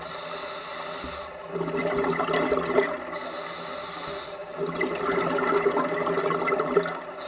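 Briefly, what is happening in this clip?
Scuba diver breathing through a regulator underwater.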